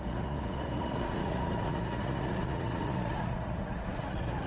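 Motorcycle running steadily while being ridden, a continuous low rumble mixed with wind noise on the microphone.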